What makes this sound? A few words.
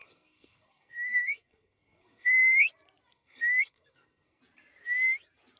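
parakeet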